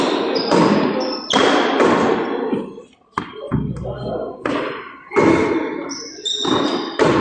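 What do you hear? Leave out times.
Frontón handball rally: the pelota de lona struck by hand and smacking off the court's concrete walls and floor, a series of sharp hits at irregular spacing, each ringing out in the echo of a large hall.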